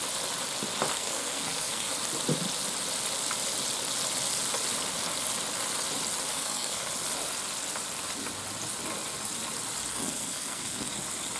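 Floured pieces of daggertooth pike conger (hamo) deep-frying in a pot of hot oil: a steady high sizzle with a few small crackles.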